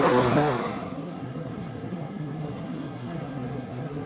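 Engines of 500 Open class micro sprints on an indoor dirt track, loud for about the first second, then dropping off to a steady lower rumble as the field slows under the caution after a spin.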